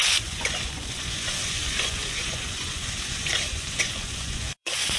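Sliced onions frying lightly in hot mustard oil in a metal kadai, sizzling, as a flat spatula stirs them with a few scrapes and taps against the pan. The sizzle is loud for the first half-second, then drops to a softer hiss, and cuts out for an instant near the end.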